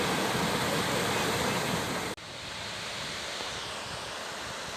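Mountain stream rushing and splashing over rock cascades, a steady loud rush of white water. About two seconds in it cuts abruptly to a quieter, more distant rush.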